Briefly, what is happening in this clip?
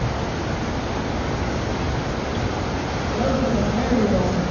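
FlowRider sheet-wave machine running: a steady rush of water pumped in a thin sheet up the padded slope.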